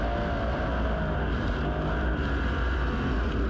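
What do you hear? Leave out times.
A USAC 410 non-wing sprint car's 410-cubic-inch V8 running hard, heard from the cockpit. Its pitch wavers up and down through the laps.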